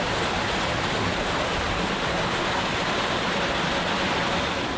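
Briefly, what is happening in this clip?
Steady, loud rushing noise with no pitch or rhythm, starting abruptly.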